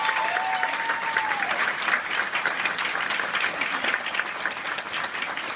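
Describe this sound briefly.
Wedding guests applauding.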